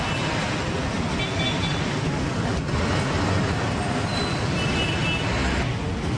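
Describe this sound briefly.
Steady din of heavy city traffic from a busy road below: buses, jeepneys and motorcycles running, with people's voices mixed in.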